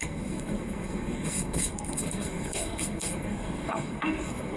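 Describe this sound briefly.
Scattered light metallic clicks and taps of a Zippo-style lighter being handled, its freshly filled insert pushed back into the metal case.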